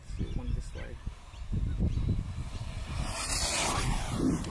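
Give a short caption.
A hobby-grade RC buggy with a high-kv brushless motor at full speed.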